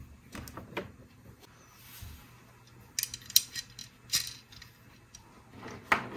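Hard plastic toy parts of a Mickey Mouse Fun House playset being handled: scattered clicks and light taps as a piece is fitted onto the house and the red coaster car is picked up. There is a cluster of clicks about three seconds in, and a knock followed by a brief rub near the end.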